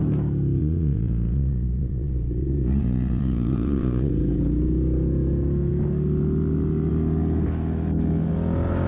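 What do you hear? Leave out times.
Motorcycle engine accelerating through the gears while riding.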